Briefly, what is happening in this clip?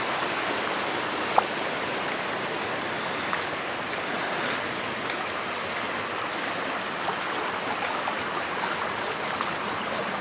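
Floodwater from a broken water main rushing in a shallow sheet over a lawn and driveway, a steady rush of running water.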